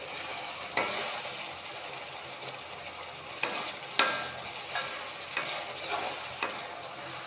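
Metal spoon stirring a thick, sizzling tamarind, ginger and jaggery mixture in a metal kadai on a gas flame: a steady sizzle with sharp clicks of the spoon against the pan every second or so. The mixture has reduced to its finished thickness.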